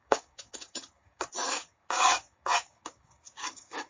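Gloved hands scraping and sweeping chopped parsley together on a plastic cutting board: a few short scrapes and taps, with two longer scrapes in the middle.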